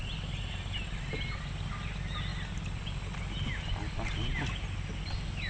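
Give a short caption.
Open-air ambience in a small wooden fishing canoe.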